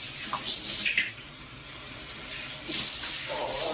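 Cold water pouring from a handheld shower onto a person, a steady spray and splash echoing in a small tiled bathroom. Near the end a man's voice exclaims at the cold.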